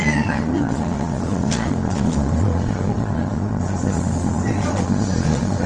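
Inside an ER9-series electric multiple unit rolling slowly into a station: a steady low hum and rumble of the running train's equipment and wheels, with a brief higher squeal about half a second in.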